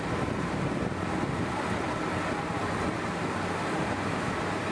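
A motorboat's engine running steadily under way, mixed with the rush of water and wind.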